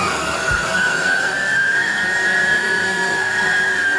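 CNC router spindle and motors running as a small bit carves a 3D relief into wood: a steady high whine that rises slightly about a second in, holds, then dips near the end.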